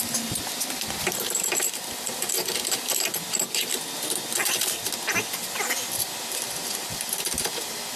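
Metal tools and parts clinking and clanking as they are handled during wheel bearing removal: irregular light knocks, some with a short metallic ring.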